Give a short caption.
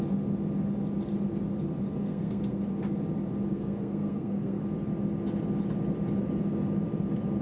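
Steady drone of an Airbus A320's jet engines at taxi idle, heard inside the cabin as a constant low hum with a couple of held tones.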